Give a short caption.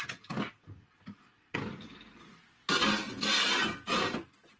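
Steel parts handled on a wooden workbench: metal clinking, with several longer stretches of scraping.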